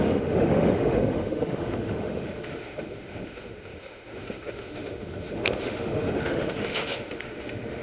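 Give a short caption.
Mountain bike riding noise.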